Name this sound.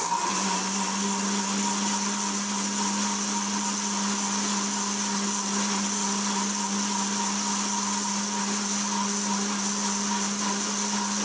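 blender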